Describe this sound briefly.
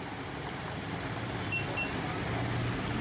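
A handful of sharp plastic clicks as a handheld Deli laser distance meter is handled, its battery fitted and buttons pressed, over a steady background hum.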